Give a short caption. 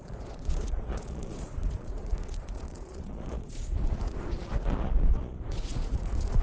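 Close-miked ASMR trigger sounds: irregular scratchy rustling and rattling at the microphone, with a few sharp handling bumps.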